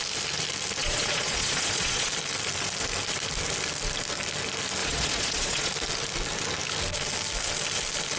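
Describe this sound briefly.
Masala-coated basa fish steaks and curry leaves shallow-frying in hot oil on a tawa: a steady sizzle with scattered pops and crackles.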